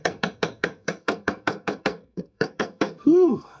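Quick, light mallet taps, about six a second, driving the tails of a walnut dovetail joint down onto the pins for a test fit. The taps stop a little after two seconds, with a few more just after. A short vocal sound from a man follows.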